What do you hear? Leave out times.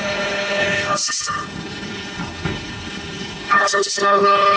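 Haas VF-2SS vertical machining center milling under flood coolant: the cutter in the cut gives a steady whine holding one pitch, over the hiss of coolant spray.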